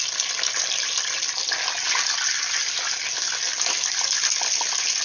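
Rohu fish steaks frying in hot oil in a kadhai: a steady, crackling sizzle.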